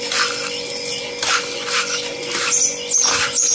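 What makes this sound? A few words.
hand mixing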